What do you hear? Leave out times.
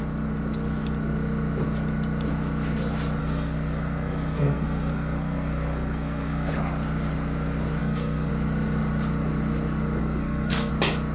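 Small clicks and light taps of a motorcycle carburetor and its rubber diaphragm boot being handled and fitted by hand.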